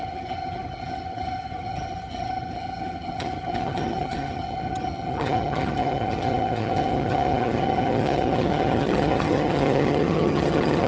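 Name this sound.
crossing bell, train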